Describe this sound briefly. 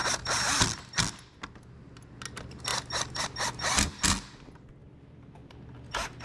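Cordless Milwaukee driver running Torx screws into a Stihl HS56 hedge trimmer's plastic starter cover in three short bursts.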